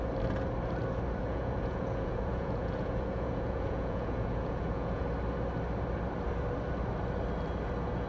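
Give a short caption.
Truck engine and tyre noise heard from inside the cab while driving at a steady pace, with a steady whine running through it.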